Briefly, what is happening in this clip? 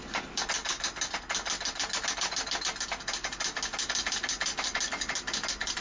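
Engine hoist being moved into place.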